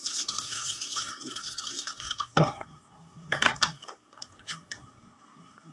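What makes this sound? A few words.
pouring water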